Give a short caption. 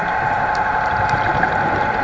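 Underwater sound through a GoPro housing.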